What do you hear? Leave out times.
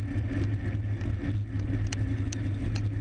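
Steady wind rush and low rumble on the microphone of a camera riding on a racing bicycle at speed. Scattered sharp clicks and rattles run through it.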